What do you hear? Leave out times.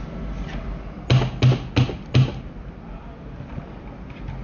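Keys pressed on a computer keyboard: a few light clicks.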